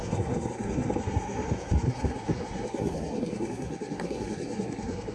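Wrecker truck's engine idling: a steady low rumbling hum with an irregular throb.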